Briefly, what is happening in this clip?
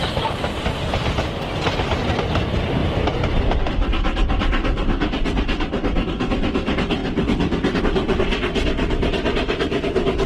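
South African Class 19D 4-8-2 steam locomotive hauling a passenger train, working hard, with its exhaust and the clatter of wheels over the rail joints. The sound changes abruptly a few times between takes.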